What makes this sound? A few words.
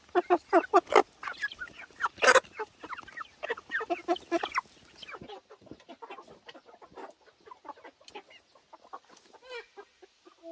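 chicken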